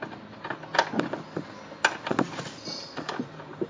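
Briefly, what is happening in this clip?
A small steel spanner clicking and clinking against the brake line fitting and its bracket under the car as the rear brake hose joint is worked loose.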